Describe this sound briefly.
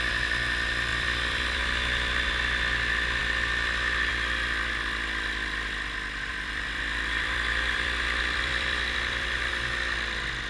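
Paramotor engine and propeller running steadily in flight.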